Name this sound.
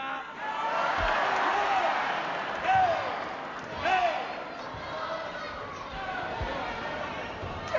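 wrestling ring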